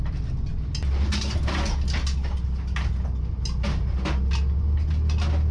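Converted school bus jolting over a rough dirt road, heard from inside: a heavy low rumble that sets in about half a second in, with a run of knocks and rattles in the cabin as the fridge door comes open.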